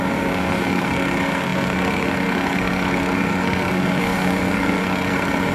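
Steady electrical hum with a faint higher whine from the running Smith Corona PWP220 word processor and its monitor while it prepares a floppy data disk; no drive clicks or changes are heard.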